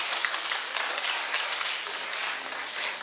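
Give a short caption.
Audience applauding: many hands clapping at once.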